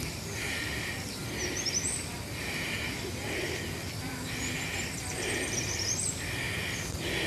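Outdoor morning ambience: birds chirping, with a short call repeating about once every 0.8 s and a few higher chirps.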